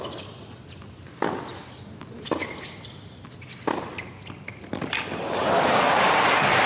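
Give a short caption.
Tennis rally.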